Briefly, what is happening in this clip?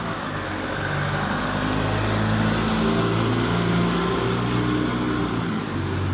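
A road vehicle draws near and passes close by.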